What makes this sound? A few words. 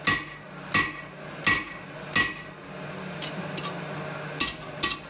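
hammer on anvil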